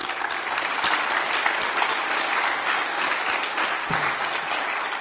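Audience applauding, many hands clapping together in a dense, steady patter.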